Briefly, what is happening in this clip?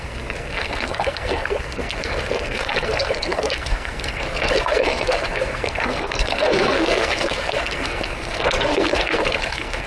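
Shallow water splashing and sloshing in irregular bursts as a wet set net is hauled through it by hand into a plastic basket.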